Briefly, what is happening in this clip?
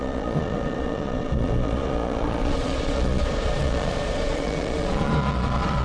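Jyoti RDX 20 CNC vertical machining center running, its spindle whining with several steady tones.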